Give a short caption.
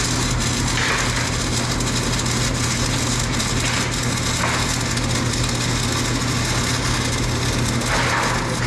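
Electric arc welding: a steady, continuous crackle of the welding arc laying a bead on steel brackets, with a steady low hum underneath.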